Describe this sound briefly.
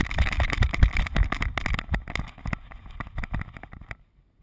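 Rapid irregular knocking and rumbling from a GoPro camera harnessed to a running Border Terrier, jolted by the dog's strides and buffeted by wind.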